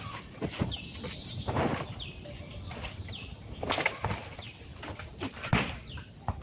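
Pomelo tree leaves and branches rustling as someone moves among them picking fruit, with several sharp snaps or knocks of wood; the loudest come about four and six seconds in.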